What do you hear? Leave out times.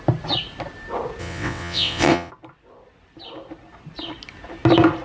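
A screwdriver pressed into the knockout holes on the bottom of a plastic flower pot, with small clicks and taps.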